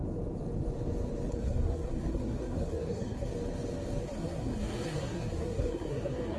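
Low, steady rumbling drone with a few faint held tones, a hiss swelling briefly about four and a half seconds in and building again near the end.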